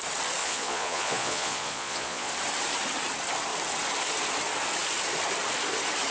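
Steady splashing and rush of water from a swimmer kicking and stroking backstroke in a pool.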